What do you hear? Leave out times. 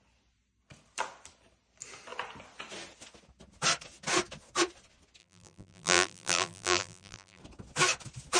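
Masking tape pulled off the rolls of a dual-roll tape applicator in a series of short, sharp rips and screeches. Later the plastic masking sheet rustles and crinkles more continuously as it is handled.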